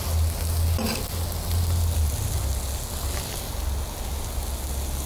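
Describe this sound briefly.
Birria beef and corn tortillas sizzling steadily on a hot Cuisinart 360 XL flat-top griddle, with a few sharp taps of a metal spatula on the steel.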